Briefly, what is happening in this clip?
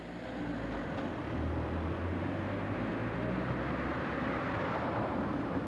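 A motor vehicle passing.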